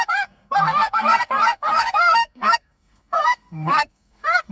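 Snow goose calls: short, high, yelping honks in quick runs of several at a time with brief pauses between, loud and close.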